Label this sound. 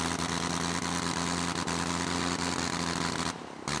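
aircraft engine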